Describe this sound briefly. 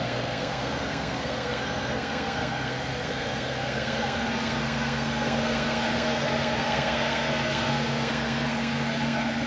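A GM LS-family V8 boat engine running at a steady speed while the boat is under way, a constant drone over water and wind noise.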